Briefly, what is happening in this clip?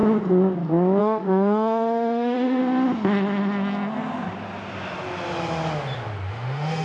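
Citroën C2 rally car's engine revving hard as it accelerates away, its pitch climbing and dropping back at each of several upshifts. Later the engine note grows fainter.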